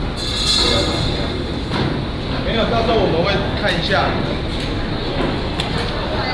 Beigan Airport, Taiwan - At the airport
At the airport, Baggage claim area